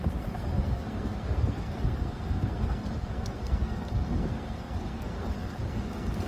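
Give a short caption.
Wind rumbling and buffeting on the microphone outdoors, a low, uneven gusting noise.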